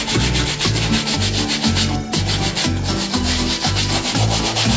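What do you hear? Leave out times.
Bristles of a wooden-backed shoe brush scrubbing over the leather of a brown Allen Edmonds wingtip brogue in quick back-and-forth strokes.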